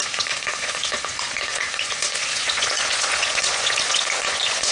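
Red onion paste and curry leaves frying in hot oil in an enamelled cast-iron pot, stirred with a metal spoon: a steady sizzle with many sharp ticks.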